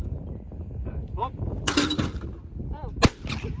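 A single shotgun shot, sharp and by far the loudest sound, a little over three seconds in.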